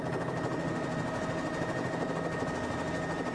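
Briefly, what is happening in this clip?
A helicopter heard from inside its cabin: the rotor beats in a rapid, steady chop over a constant engine whine, held at an even level as the aircraft flies in low to land.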